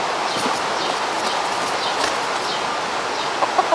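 A chicken giving a few short clucks near the end, over a steady faint background hiss.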